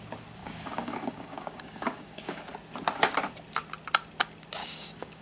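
Light, scattered clicks and clatter of the plastic parts of a CAT Machine Maker construction kit being handled and fitted together, with a plastic toy screwdriver working a plastic screw. There are two short rustles near the end.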